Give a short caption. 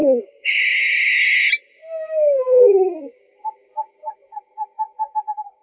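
Owl calls: two harsh, hissing screeches alternate with pitched calls that fall in pitch.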